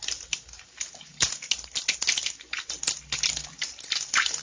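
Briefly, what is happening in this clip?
Pork meatballs deep-frying in a wok of hot oil: a steady, busy crackle of popping and sizzling.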